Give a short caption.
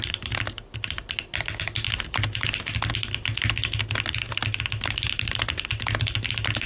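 Steady, fast typing on a Wind X65 custom mechanical keyboard with Bingsu linear switches, GMK Serika 2 keycaps and a carbon fibre plate: a dense run of clacky keystrokes, broken by a few brief pauses.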